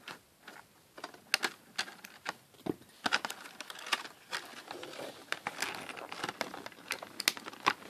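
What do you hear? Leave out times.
Clear plastic and cardboard toy packaging crinkling and rustling as a doll is worked out of its box, with many sharp irregular clicks and snaps.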